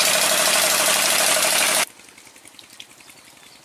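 Water gushing hard from an irrigation pump's outlet pipe into a concrete channel, loud and steady, over the running of the old Petter diesel engine driving the pump. About two seconds in the sound drops away suddenly, leaving the engine's low, even chugging heard faintly.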